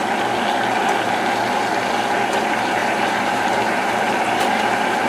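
Curry gravy bubbling at a boil in a nonstick frying pan: a steady, even bubbling hiss.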